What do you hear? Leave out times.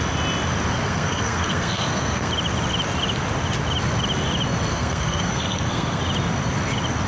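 Forest ambience: a high, steadily pulsing insect chirp, over a low rumble and the footsteps of someone walking along the road.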